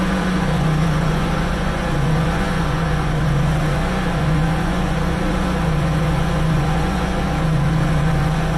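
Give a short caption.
Vermeer CTX50 mini skid steer's engine running steadily, its note wavering slightly as the machine works.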